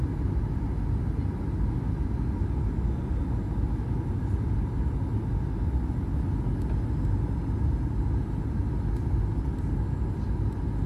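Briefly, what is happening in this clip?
Steady low rumble of a Boeing 737-800 on its landing approach, heard from inside the cabin: CFM56 engine and airflow noise with a faint steady whine.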